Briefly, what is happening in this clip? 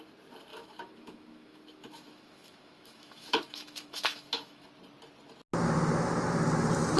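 Scattered light metallic clinks and knocks of metal tools and parts being handled, over a faint steady hum.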